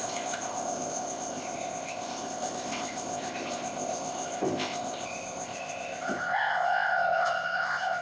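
A rooster crowing once, a single call of nearly two seconds about two-thirds of the way in, over a steady background hiss.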